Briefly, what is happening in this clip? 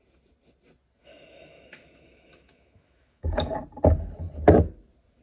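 Handling noise from working a part loose inside an amplifier chassis.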